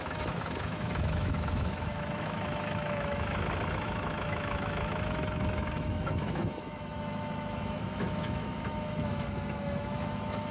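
Diesel engines of a JCB 3DX backhoe loader and a Mahindra Yuvo tractor running side by side, with a steady whine above the engine noise.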